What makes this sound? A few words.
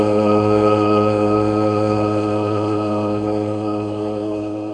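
backpack sprayer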